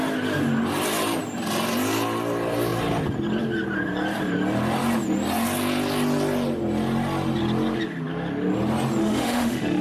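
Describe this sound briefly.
Turbocharged 1967 Chevelle's engine revving hard in repeated rises and falls during a burnout, its rear tyres spinning and squealing on the asphalt. A high turbo whistle rides over the engine.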